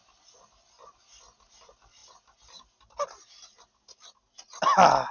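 A flat spatula scraping and stirring wet tomato masala around a metal kadhai, in short repeated strokes. A brief, louder pitched sound comes about four and a half seconds in.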